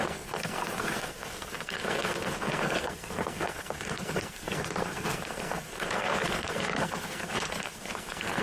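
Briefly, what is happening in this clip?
Black plastic tarp sheeting crinkling and rustling in irregular bursts as it is moved.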